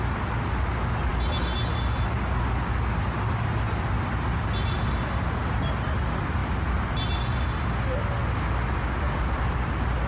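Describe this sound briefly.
Steady low rumble of a Falcon 9 rocket climbing away in the distance.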